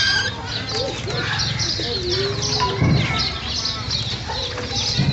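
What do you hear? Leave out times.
A steady run of short, high chirps throughout.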